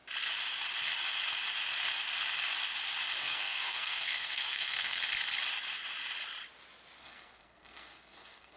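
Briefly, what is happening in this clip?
Power drill running with a steady high whine, spinning a phacoemulsification tip for polishing.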